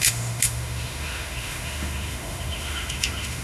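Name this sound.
lighter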